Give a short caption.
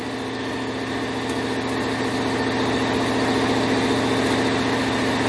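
Indy Lights single-seater's engine running steadily at light throttle while the car cruises, heard from the cockpit.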